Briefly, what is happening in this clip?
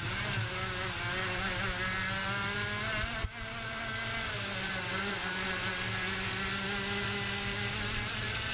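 IAME Leopard 125 cc two-stroke kart engine at racing speed.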